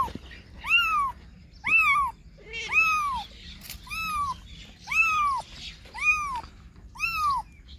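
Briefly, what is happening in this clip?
A young kitten meowing over and over.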